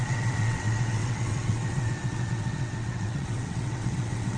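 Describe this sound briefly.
Supercharged engine of a box-body Chevy Caprice idling steadily.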